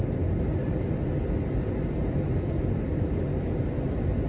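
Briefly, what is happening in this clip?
Steady rumble of an airliner in flight heard from inside the cabin: engine and airflow noise, low and constant.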